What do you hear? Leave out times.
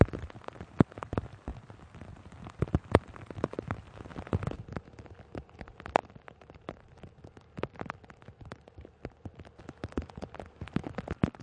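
Heavy rain falling, with many drops striking hard surfaces as dense, irregular sharp taps.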